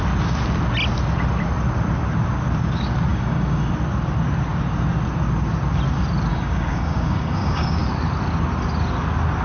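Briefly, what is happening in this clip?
Scattered short, rising bird chirps over a steady low background rumble.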